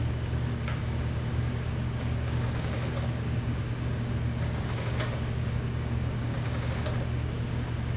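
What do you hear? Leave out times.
Industrial sewing machine running with a steady motor hum while mink pelts and cotton tape are fed under the needle. A few light clicks and taps come through.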